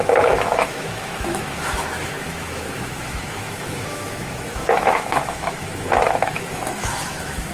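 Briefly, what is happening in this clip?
Besan-coated chickpeas deep-frying in oil in a kadhai, a steady sizzle as they finish crisping.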